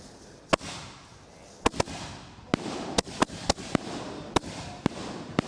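Fireworks going off: a single sharp bang about half a second in, then a rapid, irregular string of bangs from about one and a half seconds in, several a second, over a steady hiss.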